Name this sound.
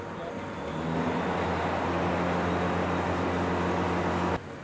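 motor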